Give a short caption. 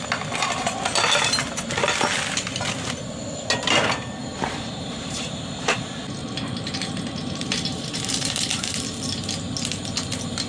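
Pots, pans and utensils clinking and knocking as food is handled for cooking.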